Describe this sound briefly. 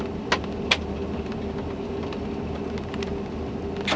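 Small hail and rain falling, with scattered sharp ticks of hailstones striking hard surfaces over a steady low hum.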